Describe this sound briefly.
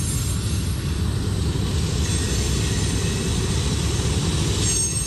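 Freight cars of a long manifest train rolling past close by: a steady heavy rumble of steel wheels on rail.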